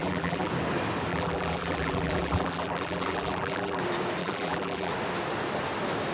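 River water rushing steadily through a rocky gorge, an even hiss.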